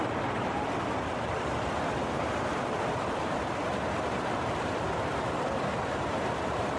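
Steady rush of river water pouring over a low weir and churning into a pool.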